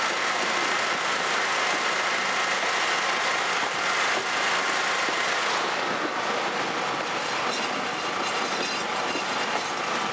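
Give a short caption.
Passenger train running, heard from aboard at an open window: a steady rush of wheel and rail noise.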